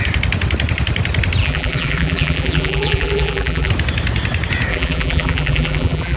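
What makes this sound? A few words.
bleat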